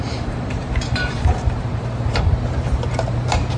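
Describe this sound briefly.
Light clicks and taps of a replacement blower and its wiring being handled and set into a sheet-metal fan-kit housing.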